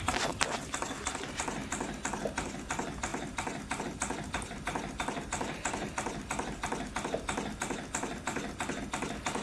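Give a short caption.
Model O.B. Bolton-type triple-expansion engine running on compressed air: a fast, even clatter of its rods and valve gear.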